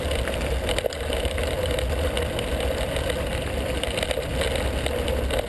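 Wind buffeting a handlebar-mounted action camera's microphone on a moving mountain bike, over the steady noise of knobby tyres on a gravel track, with scattered clicks and rattles as the bike jolts over stones.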